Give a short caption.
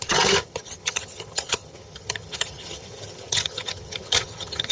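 Foil Pokémon TCG booster pack wrapper crinkling and rustling as it is handled and worked open, in scattered crackles and sharp clicks.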